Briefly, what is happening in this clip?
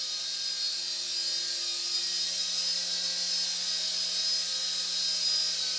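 KY202 toy coaxial micro helicopter's small electric motors and twin rotors whining steadily at a high pitch in flight, with a few brief dips in pitch.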